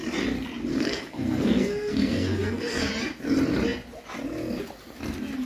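A group of young domestic pigs grunting, short low grunts overlapping irregularly with the odd brief squeal.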